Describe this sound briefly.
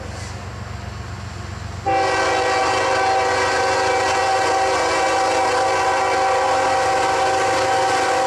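Diesel freight locomotive air horn blowing a crossing signal of four blasts: short, long, short and long.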